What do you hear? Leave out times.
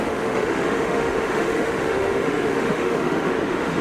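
R68 subway train at the platform.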